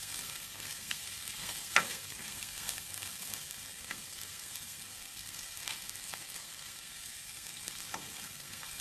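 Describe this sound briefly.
Sliced onions sizzling in butter in a nonstick pan as they are stirred, with scattered scrapes and taps of the spatula on the pan.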